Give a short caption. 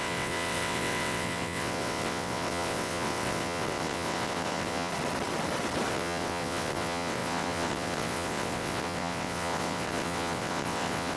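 Helicopter in flight heard from on board: steady engine and rotor noise.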